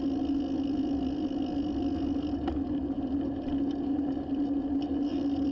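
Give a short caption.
Steady rush of wind on the microphone of a bicycle-mounted camera during riding, with the tyre rumble of the bike on asphalt, and now and then a short click or rattle from the bike.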